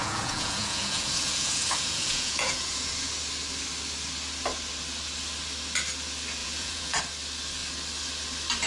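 Bacon and ham sizzling as they fry in butter and garlic in a pan, stirred with a utensil that knocks sharply against the pan about six times.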